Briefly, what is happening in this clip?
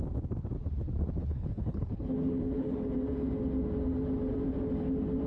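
Wind and water rushing past a speedboat running flat out, with buffeting on the microphone.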